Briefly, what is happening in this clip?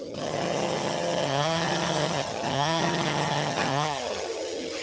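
Two-stroke chainsaw running at high revs, its pitch sagging and recovering again and again as the chain bites into wood.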